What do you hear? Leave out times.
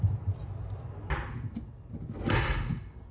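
A kitchen knife cutting through a carrot on a wooden cutting board: a few light knocks and a clatter as the knife and carrot go down on the board.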